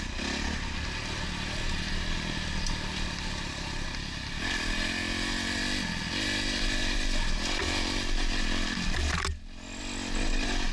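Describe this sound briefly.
Dirt bike engine running under a rider, its pitch rising and falling as the throttle is worked along the trail, with clatter from the bike over rough ground. A few sharp knocks cut through.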